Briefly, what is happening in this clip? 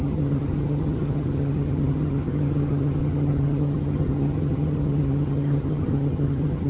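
Steady low rumble of airflow and engines heard inside the cabin of an Airbus A319 in flight on approach.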